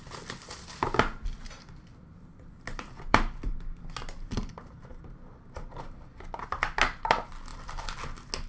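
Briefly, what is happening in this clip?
Hands opening a trading-card box: irregular crinkling and tearing of packaging.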